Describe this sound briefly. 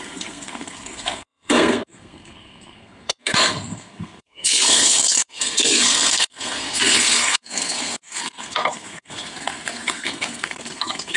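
Home-cooking sounds in a run of short cuts: food being cut and handled.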